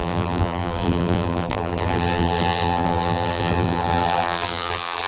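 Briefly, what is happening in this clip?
Black Mamba microturbine of a Feibao Mirage F1 model jet running at speed as the jet flies past.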